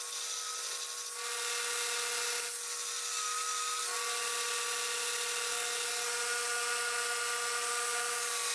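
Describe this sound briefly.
Belt grinder running while a forged 1084 high-carbon steel knife blank is ground against its abrasive belt: a steady hum with a grinding hiss, and a whine that dips and recovers again and again as the steel is pressed in and eased off.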